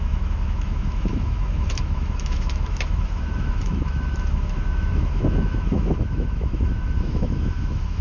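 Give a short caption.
Wheel loader's diesel engine running as its forks lift a car.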